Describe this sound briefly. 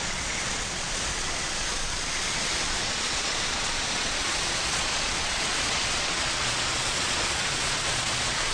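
Loud, steady rushing water.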